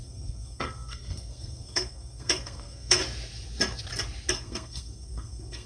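Young puppy chewing and mouthing a sneaker: a string of small, irregular clicks and taps from its teeth and paws on the shoe, roughly one every half second, thinning out near the end.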